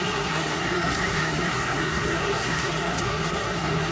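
An engine idling steadily: a low, even hum with a few held tones.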